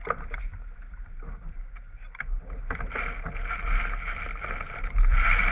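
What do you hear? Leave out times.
J/24 sailboat under way and tacking: water rushing along the hull and wind, with scattered sharp knocks and clicks from deck gear.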